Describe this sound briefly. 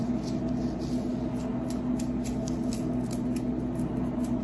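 Fingernails scratching and picking at a dry, flaky scalp through thick natural hair: a string of short, crisp, irregular scratches over a steady low hum.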